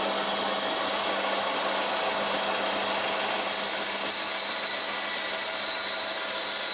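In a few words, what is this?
band saw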